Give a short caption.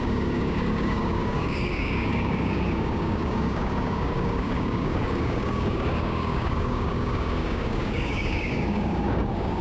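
270cc four-stroke kart engine running hard, heard onboard, its pitch rising and falling with the throttle through a lap. Brief tyre squeals come in several times.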